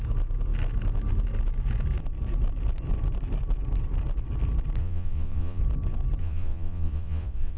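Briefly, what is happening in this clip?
Steady low rumble of a car driving on a rough road, heard from a dashcam inside the cabin, with a faint steady high tone above it.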